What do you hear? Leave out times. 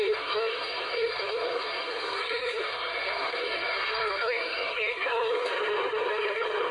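Shortwave transceiver's speaker on the 11-metre band (27.560 MHz) playing a distant station's voice buried in heavy static and hiss, the speech too weak to make out.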